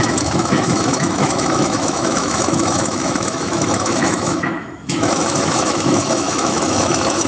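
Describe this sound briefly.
Electric blender with a stainless steel jar running at full speed.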